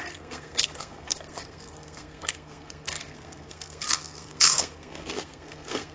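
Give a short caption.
Close-miked eating: chewing and mouth sounds with scattered crunchy bites of crisp fried food, over a steady low hum.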